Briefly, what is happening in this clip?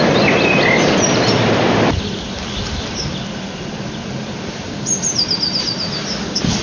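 Songbirds singing, with warbling phrases and a fast high trill, over a steady rushing noise.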